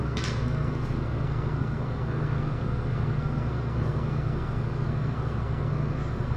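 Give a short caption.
Steady low mechanical hum with a faint hiss: the room tone of a working kitchen's machinery or ventilation.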